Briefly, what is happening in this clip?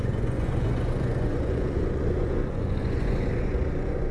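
Motorcycle engine running steadily while riding, mixed with wind and road noise on the bike-mounted camera's microphone.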